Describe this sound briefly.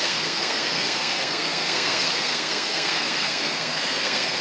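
Steady noise of wind and sea water heard from the deck of a moving cruise boat.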